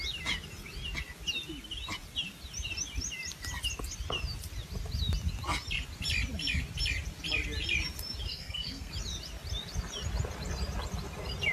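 Birds chirping and calling busily in short repeated notes, over a steady low rumble.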